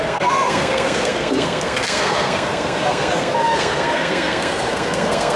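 Ice hockey arena ambience heard from rinkside: crowd chatter over players skating and handling sticks on the ice, with one sharp knock about a second in.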